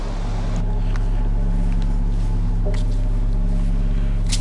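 Low, steady engine-like hum that sets in at the start, builds over about a second and then holds, with a few faint clicks over it.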